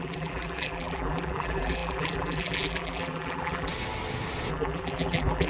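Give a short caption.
Indian Railways passenger coaches passing close at speed.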